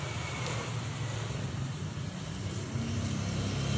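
A steady low engine hum, like a motor vehicle running nearby, over outdoor background noise.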